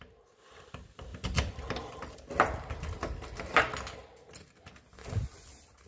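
A key on a short chain being worked in a door lock: metal rattling and jingling of the keychain, with a few separate sharp clicks as the lock is turned.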